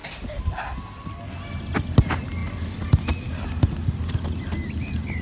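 Scattered sharp knocks of a football being kicked and bouncing on artificial turf, with footfalls, the loudest knock about two seconds in. Faint bird chirps near the end.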